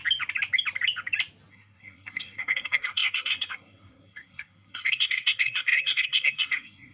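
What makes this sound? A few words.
bulbul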